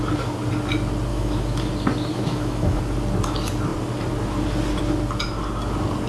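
Knife and fork clinking and scraping on a ceramic plate while eating, a few sharp ticks spread a second or so apart, over a steady low hum.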